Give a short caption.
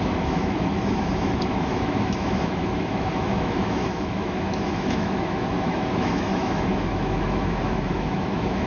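Steady rumble and rush of a car's cabin noise from the engine and ventilation, with a few faint clicks.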